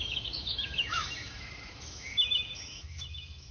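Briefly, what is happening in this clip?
Small birds chirping, a scattered series of short high calls, over faint outdoor background noise.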